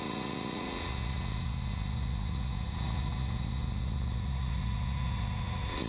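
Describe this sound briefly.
Mikado Logo 800 Xtreme RC helicopter's electric drive and main rotor, heard close up from on board: a loud, steady whine with several pitches at once, dipping and gliding back in pitch several times as it manoeuvres.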